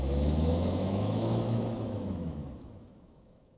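A car driving past: its engine swells in and then fades away over about three seconds.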